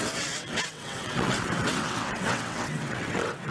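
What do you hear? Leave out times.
Motocross bike engines revving hard as the bikes ride past one after another, each pass rising and falling in pitch as the riders open the throttle and shift.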